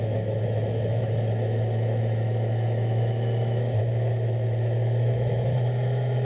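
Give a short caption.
Onboard sound of a Kawasaki Z1000SX's inline-four engine under way at steady revs.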